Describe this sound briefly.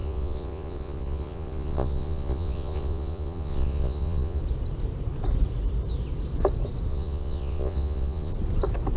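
Small woodland birds chirping and calling on and off throughout, over a steady low rumble. A few sharp clicks stand out here and there.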